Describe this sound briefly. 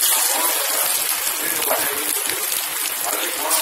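Hot oil sizzling and crackling steadily around battered pieces deep-frying in a pan, with small pops throughout.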